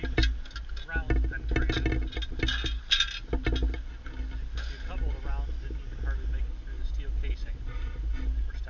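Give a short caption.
Wind buffeting the microphone with a steady low rumble, over crinkling of plastic sheeting and handling of the rubber-filled drum.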